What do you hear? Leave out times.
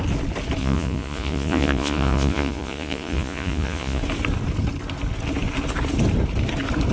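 Wind buffeting the microphone of a riding mountain biker, over the rumble of tyres on a dirt trail and scattered clicks and knocks from the bike rattling over bumps.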